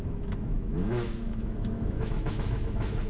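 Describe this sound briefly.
BMW M4's twin-turbo straight-six with an Armytrix exhaust, heard from inside the cabin as the car accelerates hard through the gears. The engine note climbs in pitch and falls back at each gear change several times.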